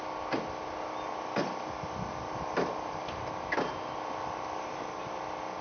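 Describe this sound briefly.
Steady mechanical drone made of many tones together.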